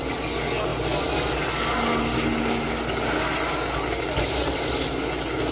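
Shrimp in a thin pepper sauce simmering in a saucepan on the stove: a steady bubbling.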